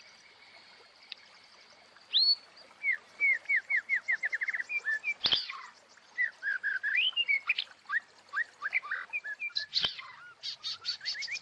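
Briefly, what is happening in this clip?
Female white-rumped shama calling.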